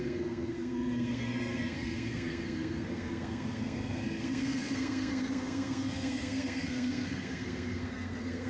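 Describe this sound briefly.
ICE 1 high-speed train passing through the station without stopping.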